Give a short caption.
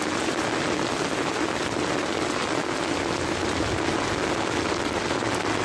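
Heavy rain falling steadily onto flooded rice paddies and the plants around them, an even, unbroken wash of rain on water and leaves.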